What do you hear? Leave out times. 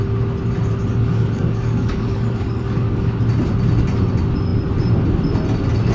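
Inside a 1987 Valmet-Strömberg MLNRV2 tram under way.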